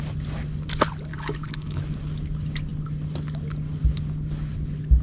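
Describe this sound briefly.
Water trickling and lapping around a small fishing boat, over a steady low hum.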